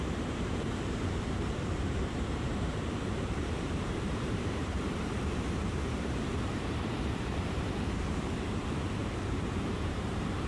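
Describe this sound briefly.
Steady rush of river water spilling over a low-head dam and churning below it.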